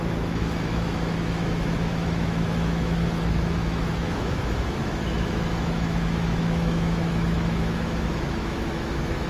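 Steady rumble of a New York City subway train in the station, with a low hum that drops out briefly about halfway through and then returns.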